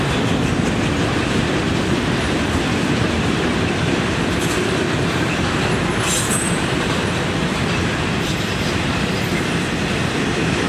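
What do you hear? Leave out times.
Freight train cars rolling past at close range: a steady, unbroken rumble of wheels on rail.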